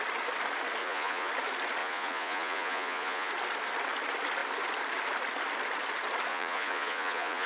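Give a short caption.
Small woodland brook pouring steadily over a low rock ledge into a shallow pool: an even, unbroken splashing of running water.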